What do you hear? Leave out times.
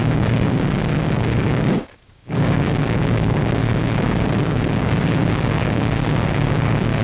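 Boeing 377 Stratocruiser's four Pratt & Whitney Wasp Major radial piston engines running, a steady heavy roar.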